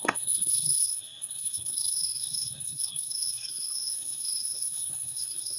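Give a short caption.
Small clicks and rattles of a plastic chest-mount phone holder and its metal clip being handled and fitted together.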